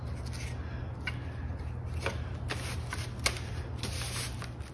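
Thin white oak strips being slid and laid out side by side on a plastic-covered workbench: light wooden clicks and scraping, with a sharper tap about three and a half seconds in.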